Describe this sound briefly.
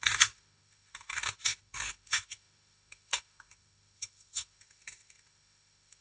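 Long flat-bottomed scissors trimming a cardboard candy box: faint, irregular snips and clicks of the blades cutting through the board.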